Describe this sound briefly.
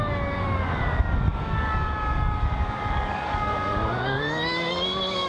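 Lifted Mazda Miata driving by on a gravel road. Its engine note falls slowly in pitch as it passes, over a low rumble.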